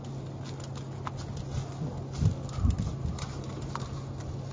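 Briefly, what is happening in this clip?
Sika deer foraging with its muzzle and hooves in dry fallen leaves and pine needles: scattered crisp crackles and rustles of the leaf litter.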